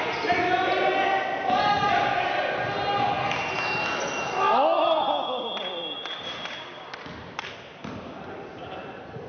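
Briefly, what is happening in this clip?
Youth basketball game in an echoing gym: a basketball bouncing on the hardwood court under a steady mix of players' and spectators' voices calling out.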